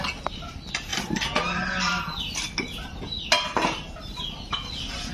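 Poultry calling in the background, while chunks of broken concrete slab knock and clatter against each other as they are lifted and moved by hand. The knocks come irregularly, a handful over a few seconds.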